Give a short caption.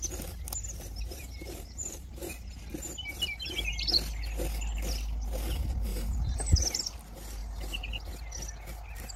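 Small birds chirping and singing over a low rumble of wind on the microphone. Soft scratching strokes repeat at a steady pace: a garden rake being drawn through freshly cut grass.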